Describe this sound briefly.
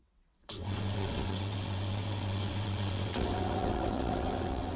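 Tefal Washboy portable washing machine running its first rinse cycle, the motor humming steadily while it agitates the rinse water and tea towels in the tub.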